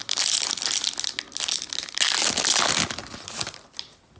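Foil trading card pack wrapper being torn open and crinkled by hand, in two loud stretches, the second starting about two seconds in.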